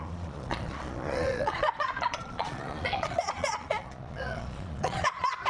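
Boys laughing, and a boy coughing and gagging on onion powder that has just been thrown over him.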